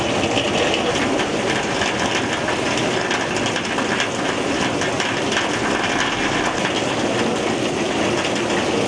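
Steady, unbroken rushing noise of heavy water, with no rhythm or pitch and an even level throughout.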